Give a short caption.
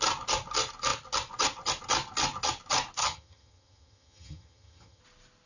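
A small carrot grated by hand on a plastic box grater: a short first burst.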